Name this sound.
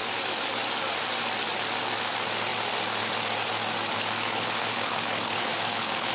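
drag car engine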